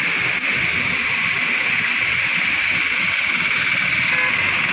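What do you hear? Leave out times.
Rain and traffic on a flooded road: a steady hiss of rain and tyres on wet tarmac.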